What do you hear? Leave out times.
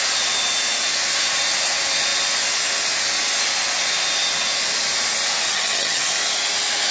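Angle grinder with an abrasive polishing disc running steadily against a machined metal ring: a continuous motor whine over an even grinding hiss.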